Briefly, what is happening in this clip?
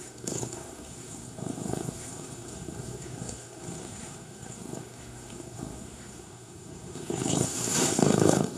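Domestic cats purring in soft, rhythmic pulses during mutual grooming.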